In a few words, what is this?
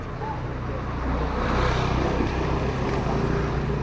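motorcycle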